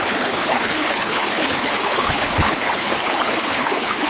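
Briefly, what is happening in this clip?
Small stream splashing and trickling over rocks: a steady rush of running water.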